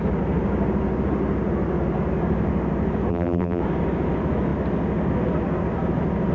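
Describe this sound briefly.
Diesel locomotive engine idling steadily.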